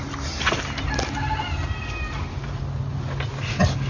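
A drawn-out animal call with a clear pitch, about a second long, over a low steady hum, with a few short knocks of handling.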